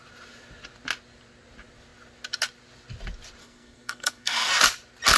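Small plastic clicks as a belt claw is handled and fitted onto a Kydex holster. Near the end, a power screwdriver runs in two short bursts, driving the claw's screw.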